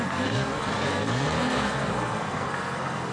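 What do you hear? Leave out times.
Lada Niva engine revving up and down again and again under heavy load as the 4x4 struggles to climb a steep dirt mound.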